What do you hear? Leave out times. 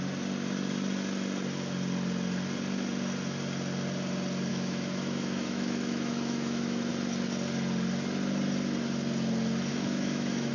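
MTD 995 garden tractor's engine running steadily as it pulls a box grader, growing louder as the tractor comes closer.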